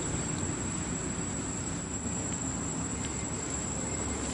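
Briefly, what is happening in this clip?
Insect drone, one steady high-pitched tone, over a low background hiss.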